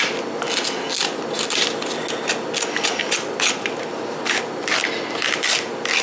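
Metal spoon scraping seeds and stringy pulp out of a raw spaghetti squash half: a run of short, irregular scrapes, several a second.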